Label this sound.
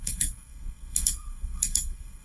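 computer mouse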